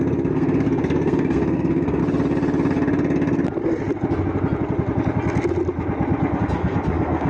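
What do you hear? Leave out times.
Engine of a small motorized outrigger boat running steadily under way.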